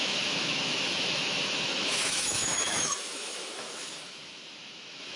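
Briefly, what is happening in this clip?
Automatic aluminium profile cutting saw running with a steady high whine.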